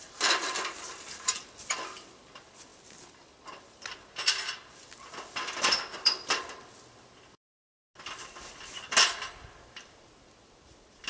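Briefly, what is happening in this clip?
Irregular clinking, knocking and scraping of hand tools and materials in short bursts.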